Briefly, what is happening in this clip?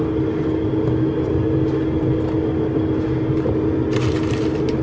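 A steady machine hum with a constant tone.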